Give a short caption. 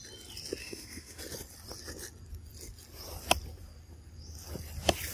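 Scraping and rustling of movement over rock and dry leaves.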